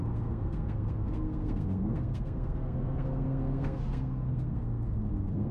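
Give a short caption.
Turbocharged Nissan SR20DET four-cylinder engine of a big-turbo S13, heard inside the cabin under way.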